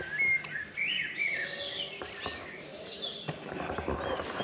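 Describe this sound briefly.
Songbirds singing, short warbling whistled phrases.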